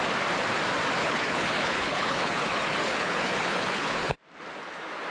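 Heavy tropical downpour: a steady rush of rain pouring off a thatched roof and onto a concrete yard. A little over four seconds in, the sound cuts off sharply and then returns quieter.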